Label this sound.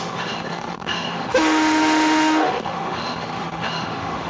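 train horn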